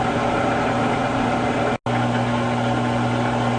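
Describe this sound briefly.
Electrolux LWI13 washing machine in its final spin, the motor and drum running with a steady, even hum at constant speed.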